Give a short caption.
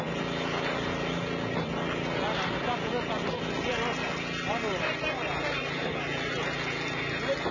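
A motor hums steadily throughout, with people talking over it.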